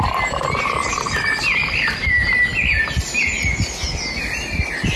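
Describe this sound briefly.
Many small birds chirping and singing, short calls and trills overlapping throughout.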